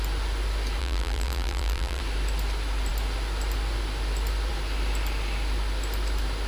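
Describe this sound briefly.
Steady low electrical hum with an even hiss behind it, the background noise of a computer recording setup, with a few faint clicks.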